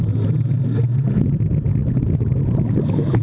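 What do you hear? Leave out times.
Steady low underwater rumble heard through an underwater camera.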